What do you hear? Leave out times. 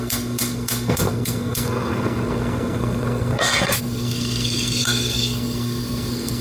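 Cooking sounds at the stove.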